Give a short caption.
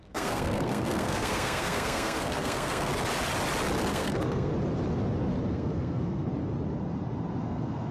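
Controlled implosion of the Supertech twin tower high-rises.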